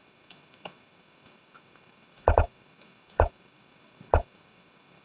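Short sharp clicks of a computer chess board's move sounds as pieces are played: two close together about two seconds in, then single clicks about a second and two seconds later.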